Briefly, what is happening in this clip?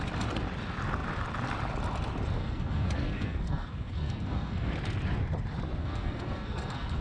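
Enduro motorcycle ridden over rough terrain, its engine running under heavy wind buffeting on the camera microphone, with frequent knocks and clatter throughout.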